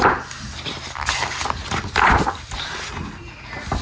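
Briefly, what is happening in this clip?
Pages of a large art book being turned by hand.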